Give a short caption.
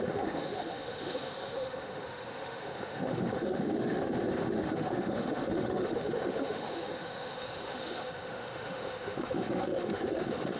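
Underwater sound picked up through a camera housing: a scuba diver's breathing.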